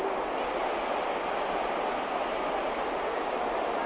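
Loud, steady rushing of a fast mountain torrent of white water pouring over a road and rocks.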